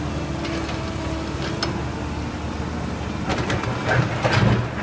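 Steady low engine hum of machinery running on the site, with a few light clicks and a louder scuffing, rustling stretch about four seconds in.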